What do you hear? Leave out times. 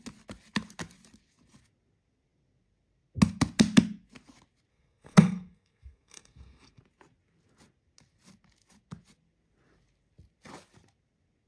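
Hands squeezing and kneading a lump of airy slime mixed with shaving foam: sticky crackling and popping as trapped air bubbles burst, in bursts with quiet pauses between.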